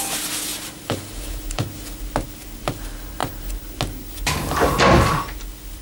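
Footsteps on a hard floor, about two a second, approaching a door, then a louder clunk of the handle and latch as the front door is opened about four and a half seconds in.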